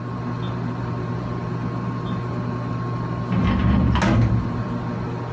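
Vertical machining center running with a steady hum, then its carousel automatic tool changer moving: a motor drive comes in about three and a half seconds in and a single loud mechanical clunk follows about half a second later.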